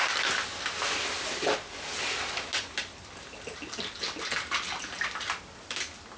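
A plastic MRE beverage pouch crinkling as it is handled, then water poured from a plastic military canteen into the pouch, a soft trickling pour with a few small knocks and rustles.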